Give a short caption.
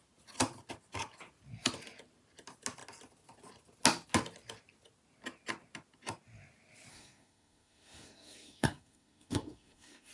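Irregular clicks, taps and rustles of handling right against the microphone.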